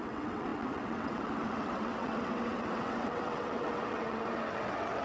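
InterCity 125 High Speed Train with a Class 43 diesel power car moving along the platform: a steady diesel engine drone with the running noise of the coaches, getting gradually louder.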